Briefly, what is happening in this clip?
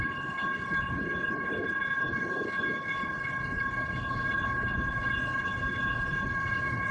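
Railroad crossing bells ringing continuously, a steady cluster of high tones, over a low rumble that swells and fades. The crossing stays activated and keeps ringing while light rail trains stop and turn around short of it at a switch.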